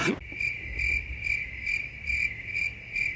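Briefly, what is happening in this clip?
Gulping and swallowing of a drink.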